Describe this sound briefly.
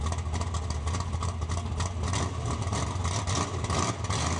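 Dirt track race car's engine running loud right by the camera.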